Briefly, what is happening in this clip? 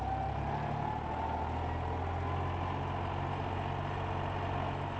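International Harvester 533 tractor's diesel engine running steadily under way, heard from inside the cab.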